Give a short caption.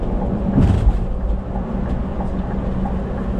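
Coach bus diesel engine running steadily at highway speed, heard from inside the cabin as a low drone over tyre and road rumble.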